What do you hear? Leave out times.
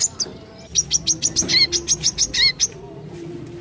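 Male brown-throated sunbird singing.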